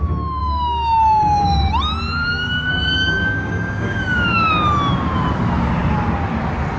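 Ambulance siren wailing in slow glides. The tone falls, jumps up about two seconds in, climbs slowly, then falls away in the second half, over a steady rushing noise.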